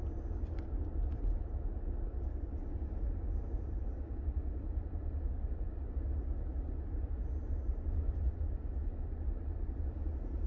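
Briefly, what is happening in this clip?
Car driving along at a steady pace, heard from inside the cabin: a steady low rumble of engine and road noise.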